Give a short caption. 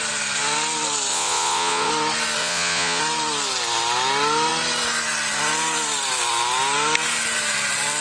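Backpack brush cutter engine running at high speed while its blade cuts ripe rice stalks.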